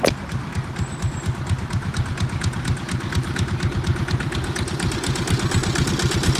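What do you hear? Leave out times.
Miniature railway locomotive hauling a passenger train past, its fast, even engine beat growing louder as it approaches and fading as it pulls away.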